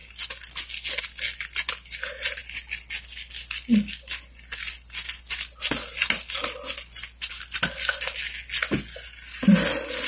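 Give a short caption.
Damp terry washcloth rubbing lightly over a face lathered with cleanser.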